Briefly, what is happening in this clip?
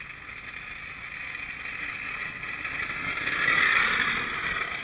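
Drift trike coasting down asphalt and passing close by.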